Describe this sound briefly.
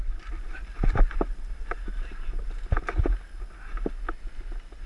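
Mountain bike rattling and knocking over a rough dirt trail, recorded by a helmet camera, with wind buffeting the microphone as a steady low rumble.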